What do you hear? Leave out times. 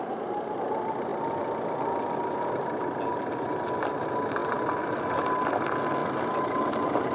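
Airbus A320neo's CFM LEAP-1A turbofans spooling up for takeoff.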